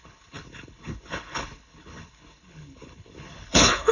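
Soft rustling and bumping of bedding as a golden retriever humps a pillow on a bed, then one loud, sharp thud near the end as the dog tumbles off the bed and lands on the floor.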